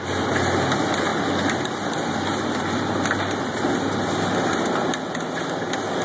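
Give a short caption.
Heavy rain and hail driving against window glass in a thunderstorm: a steady wash of noise with many sharp ticks of hailstones striking the panes.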